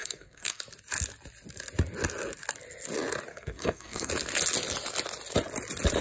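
Plastic DVD cases in factory shrink-wrap being handled, with the wrap crinkling and the cases giving scattered light clicks and taps.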